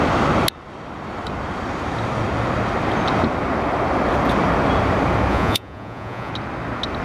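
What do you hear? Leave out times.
Twin jet engines of a Boeing 787-8 Dreamliner on final approach: a steady, loud rushing sound with a faint high whine.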